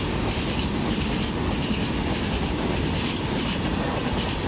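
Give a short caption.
A train rolling past at close range: a steady rumble with wheels clattering over the rail joints.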